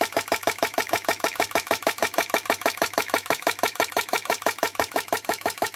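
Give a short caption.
Model flame gulper (flame-licker) engine starting up and running, a rapid regular knock on each turn.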